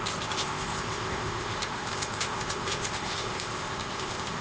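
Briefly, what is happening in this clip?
Paper being folded and creased by hand: faint, irregular crackles and clicks from the stiff paper, busier in a few stretches, over a faint steady hum.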